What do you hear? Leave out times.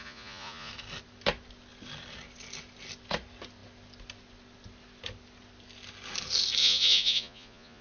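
Thin skin being peeled by hand off a raw horse mackerel fillet.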